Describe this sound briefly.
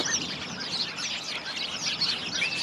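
A flock of common starlings chattering: a dense, continuous jumble of quick clicks and short whistles.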